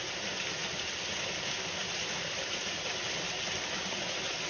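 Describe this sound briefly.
Water of a shallow rocky stream rushing steadily, an even hiss with no separate splashes.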